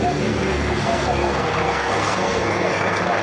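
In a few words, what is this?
aircraft engine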